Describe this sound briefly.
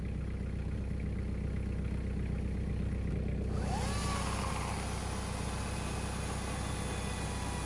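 An angle grinder fitted with a chainsaw bar-and-chain attachment running steadily as it cuts into the limbs of a fallen tree.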